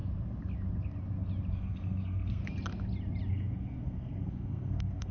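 Small bird chirping over and over in short, high, downward-sliding notes over a steady low hum, with a few sharp clicks near the end.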